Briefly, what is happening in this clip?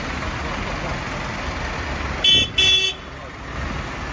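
Tractors and other heavy vehicles in a slow procession passing close.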